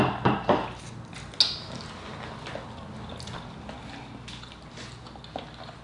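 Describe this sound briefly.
Close-miked eating sounds of a person chewing lobster and licking her fingers: wet mouth smacks.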